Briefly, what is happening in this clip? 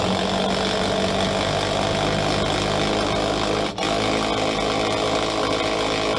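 DeWalt cordless impact driver hammering, turning a bead breaker's screw through a long extension to force the tire bead off the rim. It runs in two short bursts.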